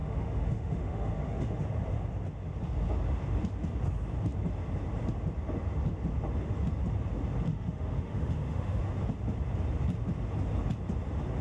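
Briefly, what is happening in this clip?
Train running on the track, a steady heavy noise of wheels and coaches with a clickety-clack.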